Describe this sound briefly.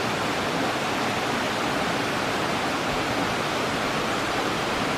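Steady rushing of a forest stream.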